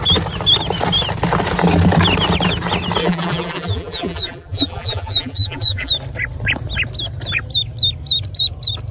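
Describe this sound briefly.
Pekin ducklings peeping.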